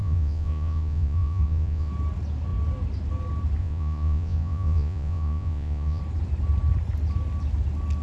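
A vehicle's reversing alarm beeping steadily, about two high beeps a second, over a steady low rumble.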